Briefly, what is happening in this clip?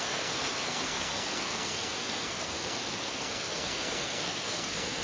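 Small waterfall spilling over rock ledges.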